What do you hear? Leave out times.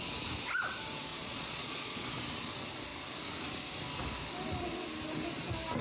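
A steady hiss of room noise, broken by a few light knocks and taps as glue sticks and paper strips are handled on a tabletop.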